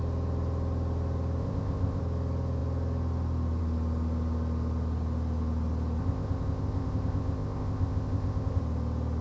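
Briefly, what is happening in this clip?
Cirrus SR20's four-cylinder Lycoming IO-390 engine and propeller droning steadily at reduced power on final approach, heard in the cabin.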